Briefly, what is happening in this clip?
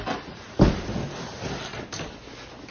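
Handling noises of a handbag being moved in the hands.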